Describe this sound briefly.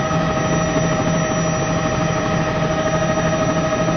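News helicopter running steadily: a constant rotor drone with a steady, high-pitched turbine whine.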